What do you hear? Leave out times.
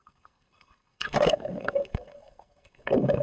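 Water splashing and sloshing right against an action camera as it is dipped in and out of the water, heard dull and close through the camera housing. The splashing comes in two bouts.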